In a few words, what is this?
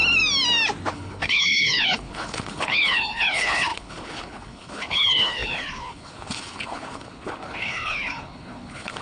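cat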